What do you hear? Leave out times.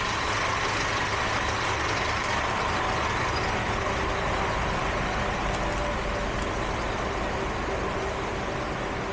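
Road traffic: a heavy vehicle's engine running close by with a low rumble, slowly fading away.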